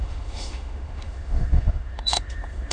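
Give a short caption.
Hand-held camera and light rig being handled close to the microphone.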